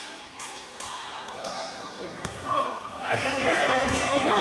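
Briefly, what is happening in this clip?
Basketball game sounds echoing in a large gymnasium: a ball bouncing on a hardwood court, sneakers squeaking on the floor, and players and spectators calling out.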